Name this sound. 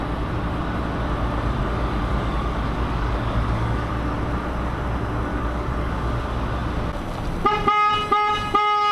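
car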